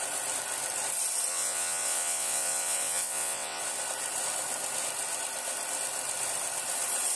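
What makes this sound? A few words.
belt sander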